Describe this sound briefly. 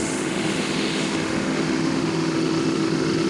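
Wake boat's inboard engine running steadily under way, with the rush of churning wake water behind the boat.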